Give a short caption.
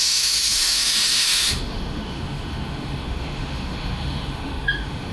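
Sydney light rail tram passing close by with a low running rumble.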